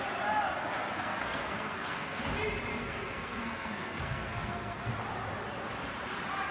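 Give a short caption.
Ice hockey game in play: voices of players and spectators calling out across the rink, with several sharp knocks of puck and sticks against the boards.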